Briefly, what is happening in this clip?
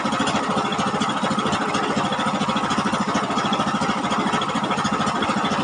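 An engine running steadily at a constant speed, with no revving or change in pitch.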